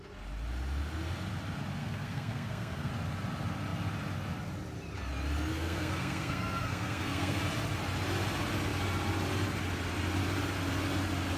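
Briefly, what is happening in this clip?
LiuGong 4180D motor grader's diesel engine running as the grader pushes and levels earth with its blade, the engine note dropping and rising with the load and changing abruptly a few times.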